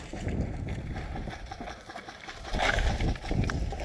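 Wind buffeting an outdoor microphone as a low uneven rumble, with a short rustle about three seconds in.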